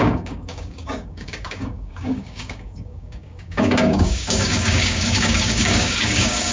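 Kitchen tap running into a stainless steel sink while hands are rinsed under it, starting about halfway through and stopping near the end. Before it, a sharp knock and a few light clicks on the counter.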